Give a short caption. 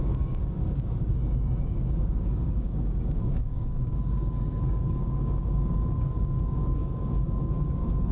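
Interior driving noise of a Ford Focus 2.0 with a four-cylinder engine, heard from inside the cabin while it cruises along a road: engine and tyre noise as a loud, steady low rumble.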